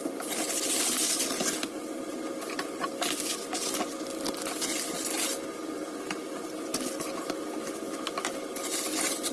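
Soft rustling and crinkling of disposable plastic gloves and grape leaves being handled as stuffed vine leaves are rolled by hand, in irregular bursts, loudest about half a second in. A faint steady hum sits underneath.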